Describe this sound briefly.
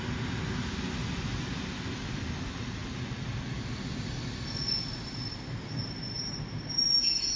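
Pafawag EN57 electric multiple unit rolling along the platform: a steady rumble of wheels on rail that slowly fades as the train slows.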